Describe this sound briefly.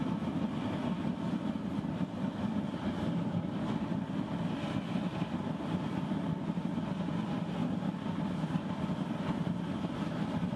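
Drip-feed waste-oil burner with blown air firing into a 60-litre steel drum furnace: a loud, steady, deep rumble of burner flame and air that does not let up.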